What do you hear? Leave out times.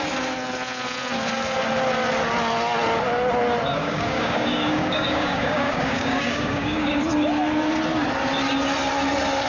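Super 1600 rallycross cars racing, several engines revving up and dropping back through gear changes and corners, their pitches overlapping and rising and falling all through.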